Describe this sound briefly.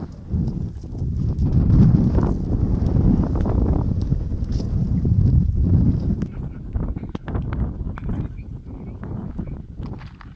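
Strong wind buffeting the microphone: a low rumble that swells and eases in irregular gusts.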